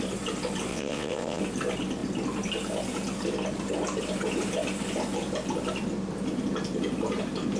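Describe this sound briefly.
Exhaled breath blown through a drinking straw into water in a glass flask, bubbling continuously; the breath's carbon dioxide is being bubbled into the water.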